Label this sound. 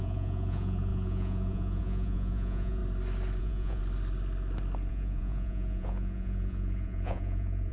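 generator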